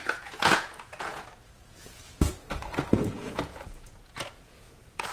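Blister-carded Hot Wheels die-cast cars being handled: cardboard and plastic packaging rustling, with several knocks and a heavier thump about two and a half seconds in.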